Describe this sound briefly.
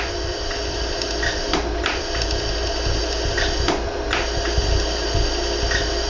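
LaserStar pulsed jewelry laser welder firing single pulses onto a hollow gold earring: about a dozen sharp ticks at uneven intervals, as the repaired spots are melted together to fill pinholes. A steady hum runs underneath.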